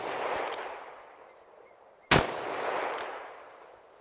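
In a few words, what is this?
revolver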